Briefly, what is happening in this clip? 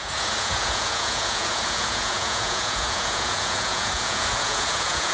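MJX Bugs 3 brushless quadcopter's motors and propellers whirring as it takes off.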